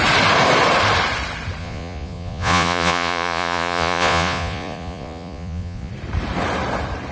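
Small sea waves breaking and washing up a pebble beach: two loud surges about three seconds apart, then a weaker one near the end.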